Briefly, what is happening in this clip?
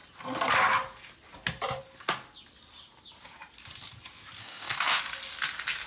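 Hand tools clanking and scraping on the metal fittings of an electric water heater as it is taken apart.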